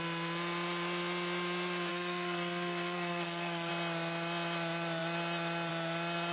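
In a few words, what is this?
chainsaw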